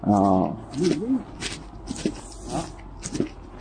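A dog whimpering in a few short, high whines, over footsteps crunching on packed snow.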